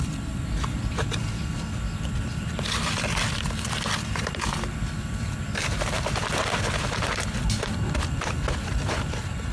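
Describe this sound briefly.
Hands pressing and scraping loose potting soil around a cutting in a plastic pot.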